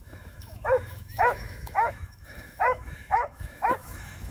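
A dog barking, six short barks about half a second apart with one slightly longer gap midway.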